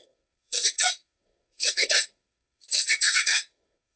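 Small hand file rasping in short strokes along the edge of a laser-cut fiberboard part, smoothing off the leftover attachment nibs. The strokes come in quick bursts, two, then three, then runs of five or six, with short pauses between.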